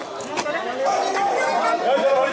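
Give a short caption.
Several people talking at once.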